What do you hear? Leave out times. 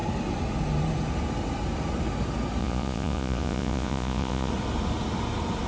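Steady low rumble of a car on the move, heard inside the cabin: engine and tyre noise.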